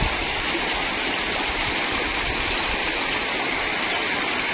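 Shallow river flowing and rippling over stones: a steady rushing hiss of running water.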